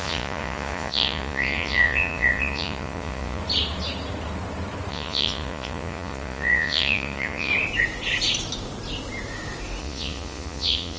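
Small birds chirping: short high chirps repeating roughly once a second, with brief lower warbling notes about one and a half seconds in and again past the middle, over a low steady background noise.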